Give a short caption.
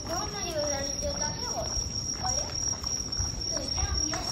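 Night insects singing: one steady, unbroken high-pitched trill, over the soft background hum of the street.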